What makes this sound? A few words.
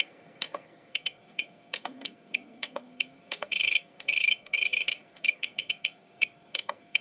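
radio transmitter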